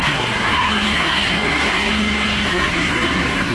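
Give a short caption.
Dauphin-type helicopter with a shrouded tail rotor hovering low over the ground: a loud, steady run of rotor and turbine noise with a low rumble underneath.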